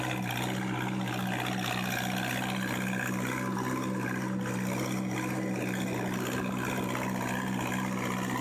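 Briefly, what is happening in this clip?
1949 Massey-Harris 22 tractor's four-cylinder engine running under load while being driven and shifted up toward third gear.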